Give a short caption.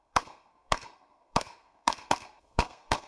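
Rapid handgun fire from an IPSC Open-division pistol during a stage run: shots come in quick pairs and short strings, with short breaks between arrays of targets.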